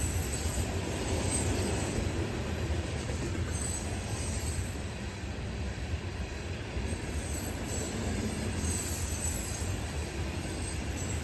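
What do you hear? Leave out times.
Freight train rolling through a grade crossing: a steady low rumble from the cars and wheels, with irregular high squeals from the wheels on the rails.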